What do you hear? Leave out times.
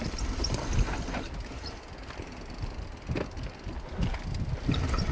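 Mountain bike descending a dirt singletrack: a steady low rumble of tyres rolling over dirt and roots, with many short clicks and knocks as the bike rattles over bumps.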